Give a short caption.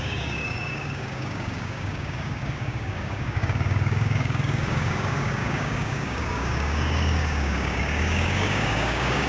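After a moment of silence, steady city street traffic noise.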